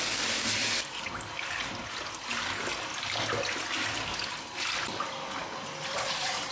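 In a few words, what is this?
sink water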